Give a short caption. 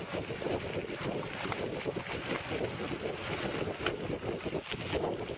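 Steady rumble and rattle of a recumbent cycle rolling over a rough, wet road surface, with wind buffeting the microphone.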